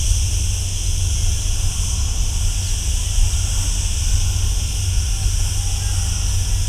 Campsite 3 - Ahrax tar-Ramel, Triq Dahlet Ix-Xmajjar, Mellieha, Malta - crickets
passing by one of the most forested areas I saw on Malta. Lots of crickets occupying trees and bushes. (roland r-07)
Tramuntana, Malta, September 2020